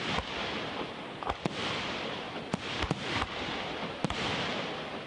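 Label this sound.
fireworks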